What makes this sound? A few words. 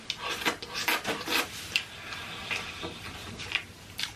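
chewing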